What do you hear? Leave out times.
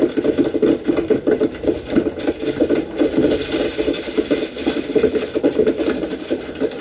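Birds pecking seed in a cardboard box feeder: a dense, continuous run of rapid small taps on cardboard, with a few short high peeps now and then.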